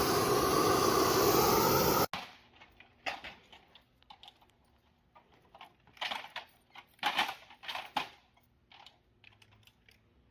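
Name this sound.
roar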